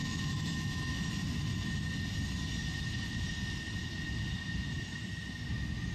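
Freight train cars rolling away along the track: a steady low rumble. Over it runs a thin, steady high tone that stops near the end.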